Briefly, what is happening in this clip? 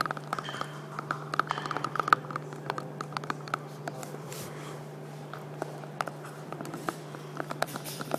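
Irregular clicking and scratching of fingers handling a clear plastic cup, with a steady low hum underneath.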